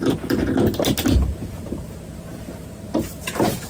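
Irregular light knocks and clicks of small objects being handled close by. They come in a quick cluster over the first second and a half, then a few more near the end.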